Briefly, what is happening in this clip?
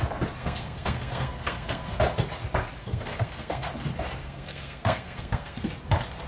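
A football being dribbled with bare feet on a tiled floor: irregular soft thuds of foot on ball and ball on tile, mixed with bare footsteps on the tiles.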